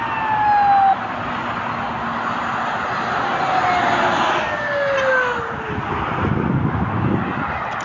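Police siren on a passing vehicle over steady traffic noise, its tone sliding down in pitch twice, the second time a long slide. A low engine rumble swells about six seconds in.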